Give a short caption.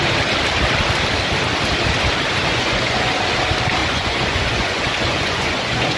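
Heavy rain pouring onto a street and trees: a steady, even hiss.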